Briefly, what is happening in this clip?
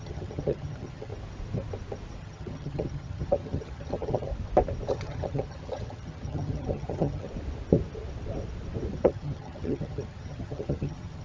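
Water lapping and sloshing against a small boat's hull, with irregular knocks and light splashes as a hand reaches into the water over the side to free a fish snagged in the reef.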